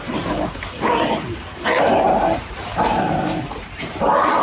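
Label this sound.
dog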